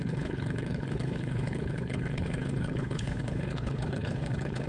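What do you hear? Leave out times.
Small outboard motor running steadily, pushing an aluminium tinny along the river.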